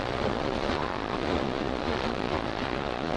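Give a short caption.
Yamaha GP1800R SVHO jet ski's supercharged 1.8-litre four-cylinder engine running steadily under way at speed, with the rush of water and wind.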